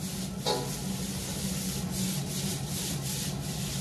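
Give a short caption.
Gas wok burner running with a steady low rumble under a carbon-steel wok.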